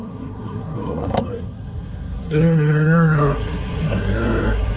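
Steady low hum of a car cabin, with the engine running. From about two and a half seconds in, a voice sings a few drawn-out, wavering notes, ending on the word "love".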